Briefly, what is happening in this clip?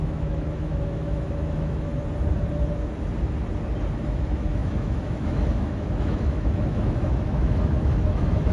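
Work train of a locomotive towing retired Budd R32 subway cars approaching and passing on elevated track.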